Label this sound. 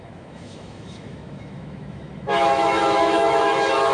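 train horn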